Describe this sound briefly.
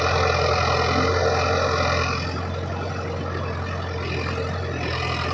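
Backhoe loader and tractor diesel engines running close by.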